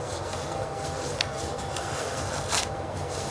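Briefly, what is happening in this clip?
Hands rustling and handling packaging and a cloth wrapping, with scattered small clicks and crinkles, over a steady background hum.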